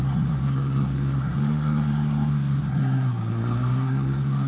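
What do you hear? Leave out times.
Bucket truck engine running steadily to drive the boom's hydraulics.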